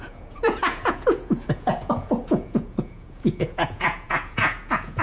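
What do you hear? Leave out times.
An old man cackling with laughter.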